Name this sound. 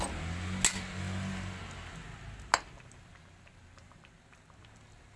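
cooking utensil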